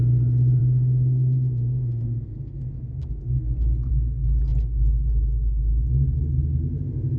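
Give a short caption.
1982 Ford Mustang GT's V8 engine driving the car slowly down a street, heard from inside the car.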